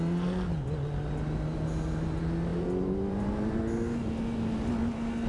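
Kawasaki Z900's inline-four engine with an Akrapovič slip-on exhaust, pulling under acceleration. The engine note rises, dips briefly about a second in, then climbs slowly and holds steady through the second half.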